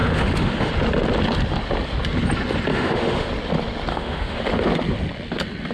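Mountain bike riding downhill on a dirt trail: a steady rush of tyre and wind noise, with frequent sharp clacks and rattles as the bike goes over bumps.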